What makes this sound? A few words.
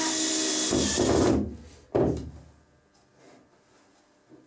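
power drill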